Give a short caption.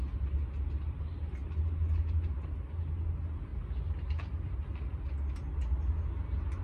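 Steady low rumble of distant street traffic.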